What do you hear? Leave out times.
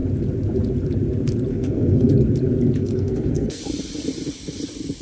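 Low, unsteady rumble of wind buffeting the microphone outdoors, with faint scattered ticks of drizzle.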